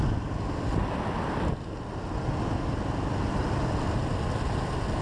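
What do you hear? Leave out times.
Motorcycle riding along, its engine running under heavy wind rush on the bike-mounted microphone.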